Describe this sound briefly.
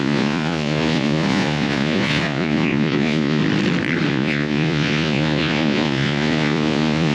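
Racing ATV engines revving up and down as quads ride the motocross track, several engines overlapping in a steady, loud drone with wavering pitch.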